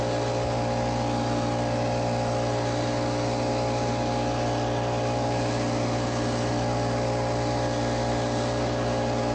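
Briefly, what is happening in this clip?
Little Wonder Optimax walk-behind leaf blower running steadily: its small gasoline engine makes an even, unchanging drone along with the blower fan's rush of air.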